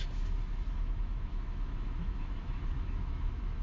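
Steady low rumble inside a car's cabin from the engine and tyres while the car moves slowly.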